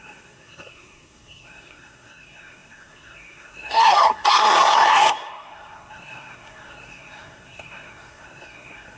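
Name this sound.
drill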